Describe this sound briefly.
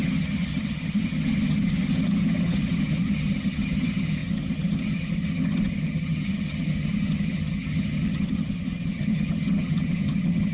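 Subaru car driving along a rough dirt trail.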